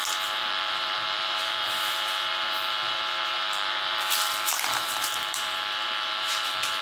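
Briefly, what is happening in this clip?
A large loudspeaker driven by an LM386 amplifier puts out a steady buzzing tone with many overtones.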